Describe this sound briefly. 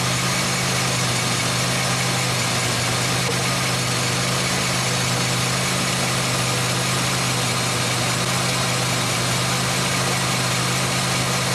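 A 2003 Pontiac Grand Am GT's 3.4-litre V6 and front drivetrain run with a steady, unchanging hum. A mechanic's stethoscope held against the front wheel hub faintly carries the grind of the worn front hub bearing.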